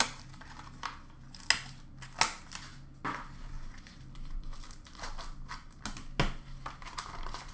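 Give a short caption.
Trading cards in plastic sleeves and rigid toploaders, and a cardboard card box, being handled and sorted: scattered clicks, taps and crinkling of plastic and card throughout, over a steady low hum.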